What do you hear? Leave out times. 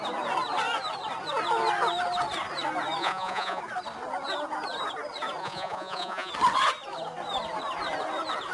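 A large flock of free-range chickens clucking all together.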